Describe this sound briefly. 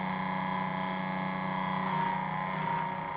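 End mill in a vertical milling machine side-milling an aluminum steering damper bracket: a steady, ringing cutting whine.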